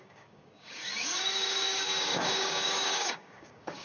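Cordless drill driving a one-inch rubber-washered metal screw through corrugated metal roofing. The motor winds up about a second in, runs steady for about two seconds with one short knock midway, then stops suddenly.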